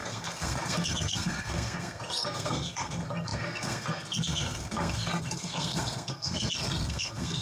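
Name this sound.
finch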